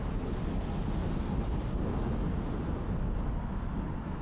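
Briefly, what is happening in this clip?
Wind rumbling on the microphone.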